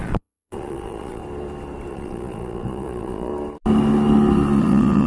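Motorboat engine running steadily, a low hum with several even tones above it. The sound breaks off twice, and after the second break, about four seconds in, it is louder.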